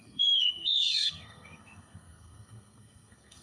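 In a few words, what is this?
magpie-robin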